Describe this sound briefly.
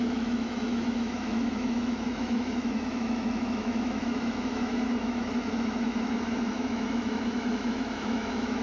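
Anti-smog gun (mist cannon) running, its big fan blowing out a water mist: a loud, steady rush of air over an even low hum.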